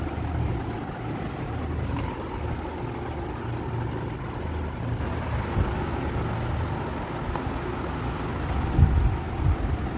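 Steady low hum and background noise, with a few low bumps from handling about nine seconds in.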